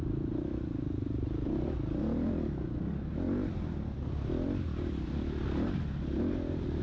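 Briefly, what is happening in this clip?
Dirt bike engine revving up and down continuously under hard riding, the pitch climbing and dropping with each throttle change and shift, with clattering and scraping from the bike over rough ground.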